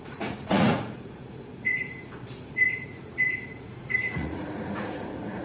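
Samsung microwave oven door shut with a sharp clunk about half a second in, then four short beeps from its keypad being set. The oven starts cooking with a steady hum a little after three and a half seconds in.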